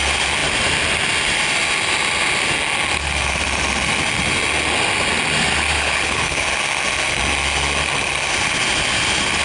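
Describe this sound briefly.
Radio-controlled helicopter in flight, heard from a camera mounted on the helicopter itself: its drivetrain and rotor make a steady mechanical whine, shifting slightly as it manoeuvres.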